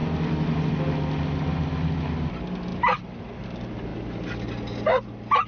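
A vehicle engine running steadily, dropping to a lower, quieter hum about two and a half seconds in. A dog in the cab gives three short yips, one in the middle and two close together near the end.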